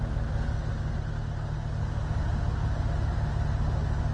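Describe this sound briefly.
Big diesel rally-truck engines running at low revs, a steady low drone.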